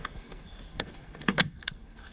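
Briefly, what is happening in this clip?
Plastic door-trim parts of a Nissan Pathfinder door panel clicking and knocking as the armrest cover is fitted by hand, ending with the cover snapping into place.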